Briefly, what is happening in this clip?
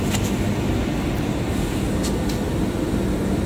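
Steady hum of running machinery with a constant low drone.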